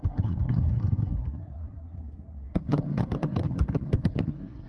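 Fireworks finale: several sharp bangs at the start over a low rumble of aerial shell bursts, then a rapid string of cracking reports from about halfway through.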